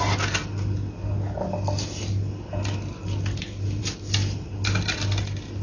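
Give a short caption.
Knife cutting a red capia pepper by hand, coring out the seeds and slicing it into strips: faint, irregular short cuts and scrapes over a low steady hum.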